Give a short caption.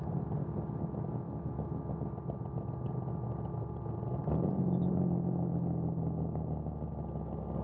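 Datsun 280ZX's L28 inline-six on triple Weber carbs, running through a 6-2-1 header and HKS Hi-Power exhaust while cruising at a steady note.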